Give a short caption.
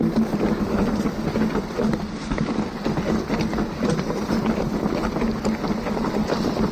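Mountain bike rolling over a rough trail: a steady tyre and drivetrain hum, broken by frequent irregular knocks and rattles as the bike hits bumps.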